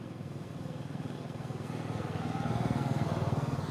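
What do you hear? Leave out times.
A motor vehicle driving past.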